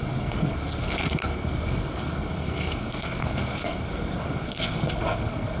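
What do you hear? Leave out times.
A dog nosing and pawing in dry straw mulch and soil: scattered short rustles and scratches.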